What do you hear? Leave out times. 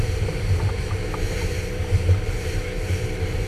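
Boat engine droning steadily as a fishing boat runs across choppy water, with wind buffeting the microphone.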